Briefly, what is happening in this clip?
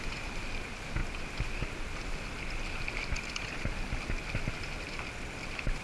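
River water running steadily over a shallow stream bed, with scattered small splashes and knocks as hands work in the water.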